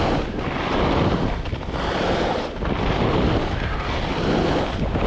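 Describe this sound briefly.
Wind rushing over the microphone and skis carving on groomed corduroy with a light layer of fresh snow.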